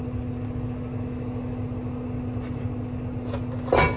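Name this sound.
pot lid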